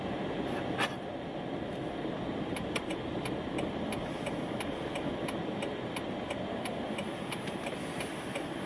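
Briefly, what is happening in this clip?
Steady road and engine noise inside a moving car's cabin.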